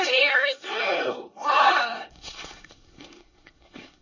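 Three drawn-out voice calls of a 'three, two, one' countdown, then a crunchy bite into a frog leg about two and a half seconds in, followed by faint chewing.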